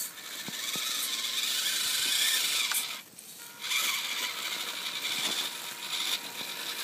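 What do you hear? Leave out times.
Losi Micro Rock Crawler's small electric motor and gearbox whining as the RC truck drives through snow, the pitch wavering with speed.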